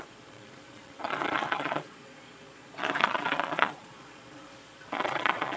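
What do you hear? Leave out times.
Hookah water bubbling in short, gurgling bursts as the smoker draws through the hose.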